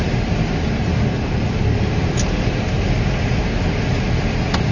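Steady low rumble of a 1998 Dodge Ram 2500 pickup on the move, engine and road noise heard from inside the cab. Two faint ticks come about two and a half and four and a half seconds in.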